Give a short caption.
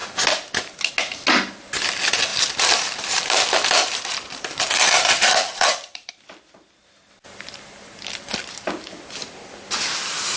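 Polystyrene foam packaging being handled and opened: foam rubbing and scraping, with many sharp clicks and taps.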